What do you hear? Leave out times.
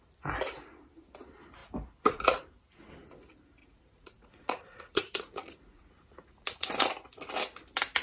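Packaging of a Pokémon trading card pack being torn and crinkled open by hand: scattered short rustles.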